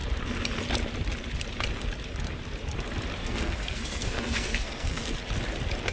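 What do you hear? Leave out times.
Wind rumbling steadily on the microphone of a camera riding on a mountain bike, with scattered clicks and rattles from the bike.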